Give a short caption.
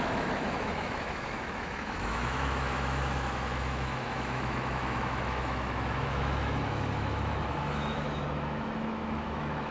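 Diesel bus engine running and pulling away.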